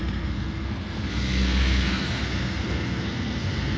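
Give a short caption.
Road traffic: a steady low rumble of cars going by.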